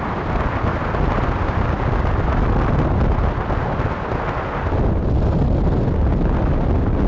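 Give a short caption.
Wind buffeting the microphone of a camera held out of a moving car's window: a loud, steady rush with a deep rumble.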